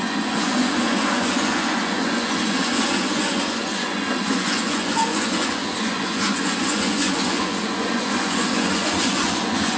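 Railroad tank cars of a freight oil train rolling past: steel wheels running on the rails in a steady rumble and rattle, with faint ticks of the wheels.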